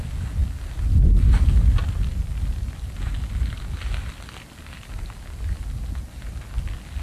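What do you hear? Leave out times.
Gusty wind buffeting the microphone: a low rumble that swells and fades several times. Scattered small clicks and rustles come from hands tying a fishing line rig.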